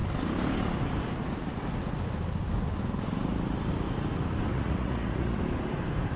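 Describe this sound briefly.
Motor scooter being ridden through dense street traffic: its small engine running under throttle amid the steady noise of surrounding scooters and cars.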